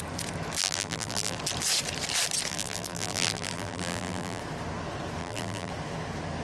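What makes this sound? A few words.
trading cards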